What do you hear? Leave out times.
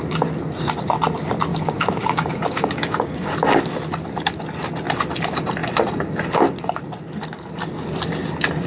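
Dog eating soft, wet food from a plastic bowl.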